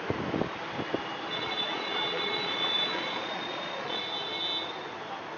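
Crowded street-food stall ambience with background voices chattering and a few short knocks early on, and a steady high-pitched tone held for about three seconds from about one and a half seconds in.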